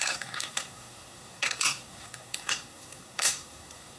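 LEGO plastic parts clicking and clattering as dark grey 4x4 plates are set down on a tabletop: several short, sharp clicks, a cluster near the start and then single ones spaced unevenly.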